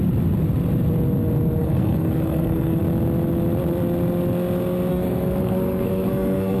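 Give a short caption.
Open-wheel single-seater racing car engine heard onboard at speed, held at high revs with brief pitch steps at the gear changes.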